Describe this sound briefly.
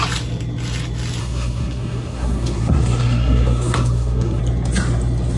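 Silicone spatula stirring crushed pineapple and pistachio instant pudding mix in a stainless steel bowl: soft wet squishing with scattered scrapes and clicks against the bowl.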